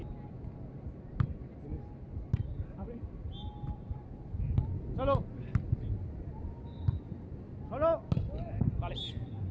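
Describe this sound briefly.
Beach volleyball rallies: a series of sharp slaps of hands and forearms striking the ball, with a few short shouts from the players.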